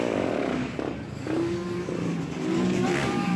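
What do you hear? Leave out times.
Quad bike and dirt bike engines revving as they ride past.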